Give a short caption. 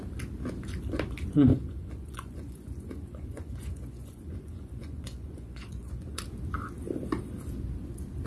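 Close-up mouth sounds of a person biting and chewing fried food, with many small crunches and wet clicks.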